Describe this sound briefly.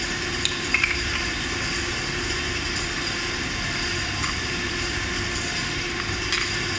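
Steady workshop background hum, a low rumble with a few constant tones. Over it come light clicks and taps of small scooter parts and screws being handled.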